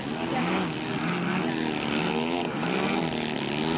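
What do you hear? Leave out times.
Engine of a radio-controlled aerobatic model airplane running, its pitch rising and falling over and over as the plane is flown through aerobatic moves.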